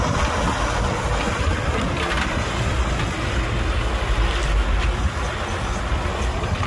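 Heavy diesel earthmoving machinery running, a steady low rumble, with a sharp knock about one and a half seconds in.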